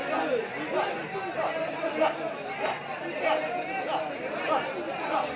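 Many men's voices talking and calling out at once: the chatter of a large crowd of spectators.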